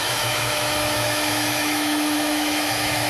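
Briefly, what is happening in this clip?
CNC router spindle running steadily while its bit carves a relief into a wooden panel: a constant whirring hum with a steady tone, over the hiss of the bit cutting wood.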